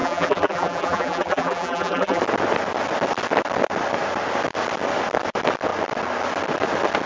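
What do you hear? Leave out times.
Wind rushing and crackling over the microphone on the deck of a moving ship.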